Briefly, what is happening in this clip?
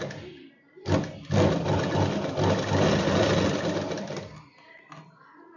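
Sewing machine running in stretches as a collar strip is stitched.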